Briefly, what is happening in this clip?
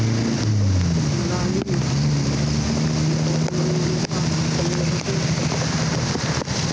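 Vehicle engines running as cars and a pickup drive through floodwater in heavy rain, with a dense rush of rain, water and wind on the microphone.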